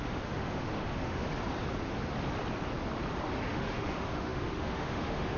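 Steady rush of fast river water, with whitewater pouring over a concrete spillway upstream.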